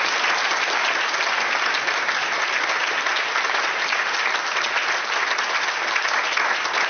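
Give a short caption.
Audience applauding, a dense steady clapping from a roomful of seated listeners at the close of a talk.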